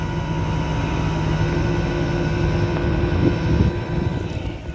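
Flatbed tow truck's engine running steadily with an even hum, quieter near the end.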